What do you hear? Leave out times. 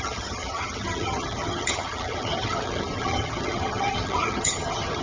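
Small metal nail clipper clicking as it is handled and worked: four sharp clicks spread through.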